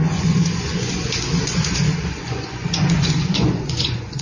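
Mustard seeds in hot sesame oil, sizzling and starting to splutter: a hiss with scattered sharp pops, a few at a time, that come more often toward the end.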